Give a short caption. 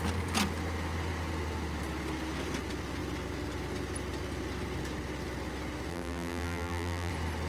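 Caterpillar crawler excavator's diesel engine running steadily under load, with a wavering hydraulic whine, as it digs and loads dirt into a dump truck. A few sharp knocks stand out.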